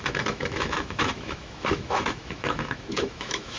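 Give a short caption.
Scissors cutting around printed paper tags: a quick, irregular run of short, crisp snips.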